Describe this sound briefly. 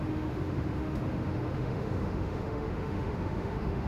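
Road traffic on a city street: a steady noise of passing cars and a bus, with an engine hum that comes and goes and a few sharp clicks.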